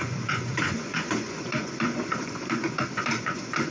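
Wooden mallet striking a wood-carving chisel, cutting into a wooden sculpture: a run of sharp knocks, roughly three a second and unevenly spaced.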